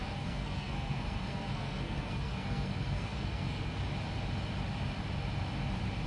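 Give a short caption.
Steady low mechanical hum with an even haze of noise, unchanging throughout, with no distinct events.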